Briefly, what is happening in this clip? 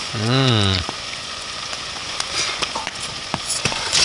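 Steady sizzling hiss of food cooking over a campfire.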